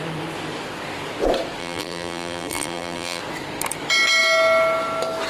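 Metal spatula knocking and scraping in a steel wok while stirring scrambled egg: a sharp knock, a few light clicks, then a strike that sets the wok ringing with a bell-like tone, fading over about a second and a half.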